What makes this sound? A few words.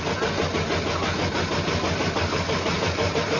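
milling machine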